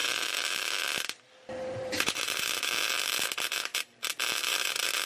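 Wire-feed MIG welder crackling as two steel brackets are tack-welded together, in three runs that each start and stop abruptly: about a second and a half, then two shorter ones.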